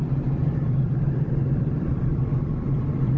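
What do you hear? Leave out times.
Pickup truck cab noise while driving: a steady low engine drone with road and tyre noise underneath.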